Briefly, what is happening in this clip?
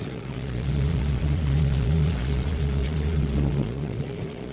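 Motorboat engine running steadily under way, a low hum with wind buffeting the microphone.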